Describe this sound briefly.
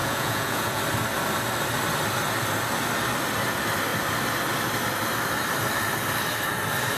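Steady rushing noise of a glassblowing workshop's gas burners, the furnace and the torch flame heating the glass.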